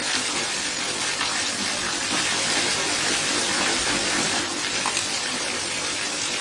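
Falling water from a waterfall, a steady, even rushing with no rhythm or change.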